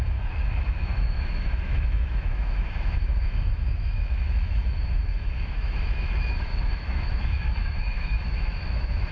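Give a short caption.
Freight train wagons rolling past, a heavy steady rumble with a thin steady high whine running over it.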